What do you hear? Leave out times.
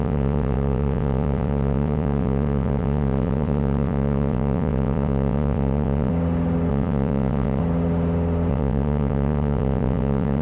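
Cessna airplane's engine droning steadily at a constant speed, heard from inside the cabin as a loud, low, even hum.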